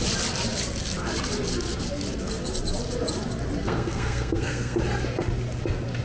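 Soft rubbing and rustling of a bamboo mat and plastic-gloved hands rolling kimbap. From about four and a half seconds in, a knife chops boiled pig offal on a wooden cutting board: about six sharp knocks, roughly half a second apart.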